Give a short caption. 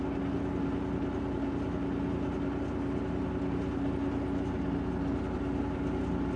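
Cummins LT10 diesel engine of a Leyland Olympian double-decker bus, heard from on board.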